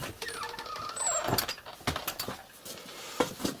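Irregular crunching footsteps and rustling on a floor of dry leaves and wood chips, made up of many short scattered clicks and knocks, with a faint squeak in the first second.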